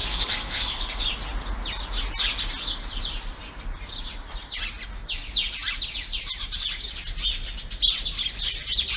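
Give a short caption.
A flock of sparrows chirping continuously, many short chirps overlapping one another without a break.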